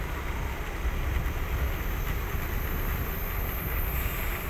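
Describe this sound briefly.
Steady low rumble of a vehicle travelling along a road: engine, tyre and wind noise on the microphone, unchanging throughout.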